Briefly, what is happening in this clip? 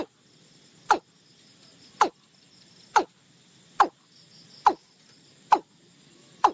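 Watercock calling.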